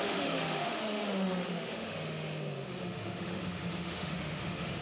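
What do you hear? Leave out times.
Chevy 327 small-block V8 crate engine making a pull under load on an engine dyno.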